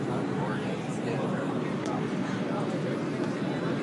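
People talking over the steady rumble inside an R-142 subway car, with one sharp click about two seconds in.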